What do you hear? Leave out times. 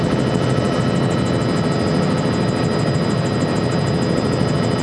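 A helicopter in steady cruising flight, heard from inside the cabin: a constant dense rumble of rotor and engine, with steady high whining tones on top.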